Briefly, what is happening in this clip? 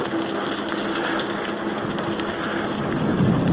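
Wheels rolling over a trail thick with fallen leaves.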